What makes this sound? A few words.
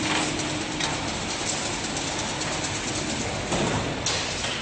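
fence weaving machine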